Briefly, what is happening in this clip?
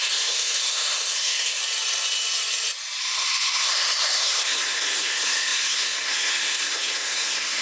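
Angle grinder with a thin cutoff wheel cutting through black steel stovepipe: a steady, hissing grind that shifts in tone and level a few times as the cut works around the pipe.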